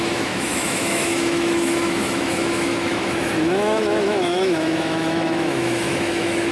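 Steady industrial machinery noise in a steel pipe fabrication shop: a constant hum with one steady tone that drops out briefly about half a second in. A voice calls out briefly about three and a half seconds in.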